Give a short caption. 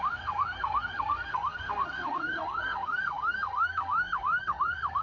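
Military police vehicle siren in fast yelp mode.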